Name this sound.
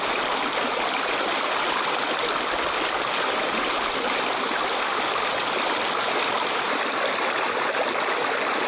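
stream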